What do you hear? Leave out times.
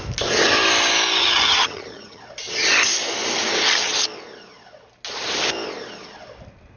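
Sun Joe SPX3000 electric pressure washer running.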